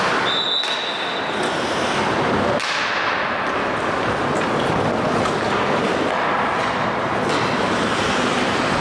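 Indoor ice rink during a hockey scrimmage: a steady hiss of skates on ice, with a few sharp clacks of sticks or puck. A brief high steady tone sounds about half a second in.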